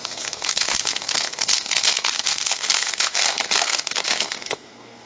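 Crinkly plastic trading-card packaging crinkling and crackling as hands work it, stopping shortly before the end.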